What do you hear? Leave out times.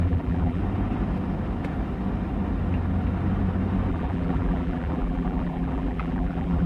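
Low steady background hum, with a few faint clicks as small resin prints are set down and turned over on a UV curing station's plate.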